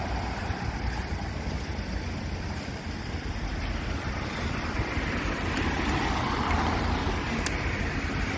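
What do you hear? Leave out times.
Road traffic: cars driving past on the street, a steady low rumble of engines and tyres that swells as vehicles pass.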